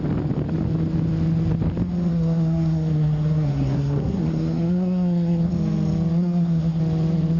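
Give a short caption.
Blade 350QX quadcopter's four brushless motors and propellers whining in flight, heard from the camera on its own mount.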